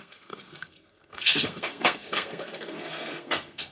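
Handling noise from an electric food chopper's clear plastic bowl and lid in its cardboard box: rustling with a quick run of sharp clicks and knocks starting about a second in. The motor is not running.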